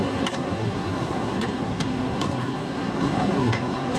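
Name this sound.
frying pan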